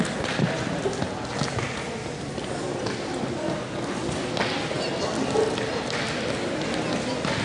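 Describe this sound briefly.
Indistinct talking of several people.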